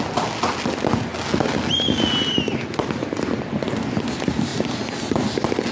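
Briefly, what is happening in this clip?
Fireworks going off: a dense, continuous crackle of sharp pops from spark fountains and aerial bursts.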